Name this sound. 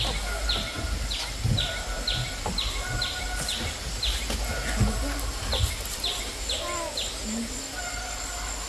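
bird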